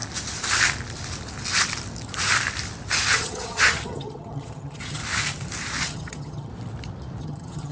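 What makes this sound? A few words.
footsteps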